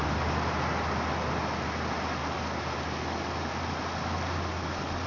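Steady rushing of a shallow creek running over stones, with a low steady rumble underneath that sets in just after the start.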